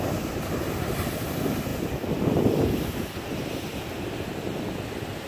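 Ocean waves breaking and washing over coastal rocks, the surge swelling to its loudest about two and a half seconds in and then falling away.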